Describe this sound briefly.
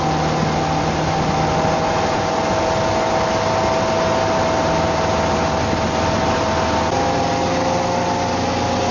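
1973 Caravelle deep-V fishing boat's engine running steadily under way, heard from inside the wheelhouse cabin over the wash of water on the hull. The engine note shifts pitch slightly a few times.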